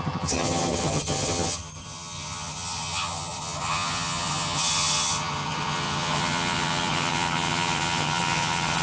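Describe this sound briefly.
Anest Iwata L22-10 engine compressor, its 5 hp engine running and pumping air at a steady, loud pace.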